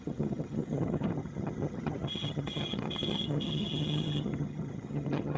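Wind buffeting the microphone of a helmet camera on a moving motorcycle, with a vehicle horn beeping four times in the middle, the last beep the longest.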